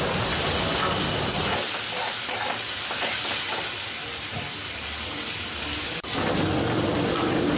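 Spice masala of onion, tomato and ground spices sizzling in oil in a steel kadai while a metal spatula stirs and scrapes it, with light scraping ticks: the masala being fried down until it cooks through and comes away from the sides of the pan.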